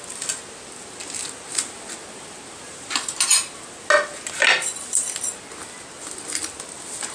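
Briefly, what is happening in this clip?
Scattered faint clinks and taps of a plate and a steel pot as fried vadas are lifted and dropped one by one into curd.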